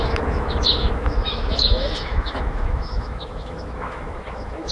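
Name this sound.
bird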